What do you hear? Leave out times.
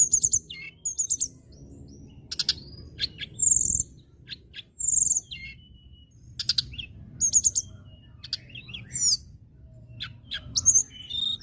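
Caged male blue flycatcher (tledekan) singing: a continuous run of short, high, sweet whistled phrases and quick trills, one after another with brief pauses.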